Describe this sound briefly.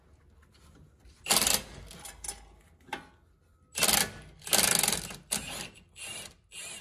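Cordless impact wrench hammering in several short bursts.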